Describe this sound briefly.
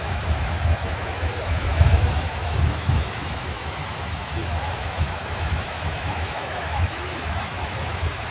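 Gusts of wind rumbling on a phone microphone at irregular intervals, over a steady outdoor hiss.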